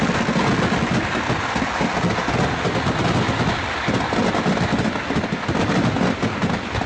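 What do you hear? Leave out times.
Kerala temple fireworks (vedikkettu) going off in a dense, continuous barrage, the bangs following so fast that they run together into one unbroken crackle.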